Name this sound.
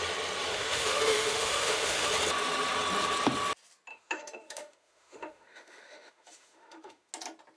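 power tool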